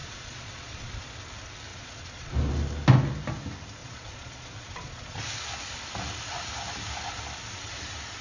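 Tomato, onion and spice mixture sizzling in a frying pan as a wooden spatula stirs it, with one sharp knock about a third of the way in. The sizzle gets louder a little past halfway.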